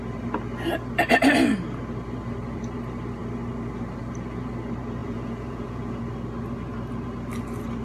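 Mouth sounds of a person eating fried chicken: a short burst about half a second in that ends in a brief voice sound falling in pitch, over a steady low room hum.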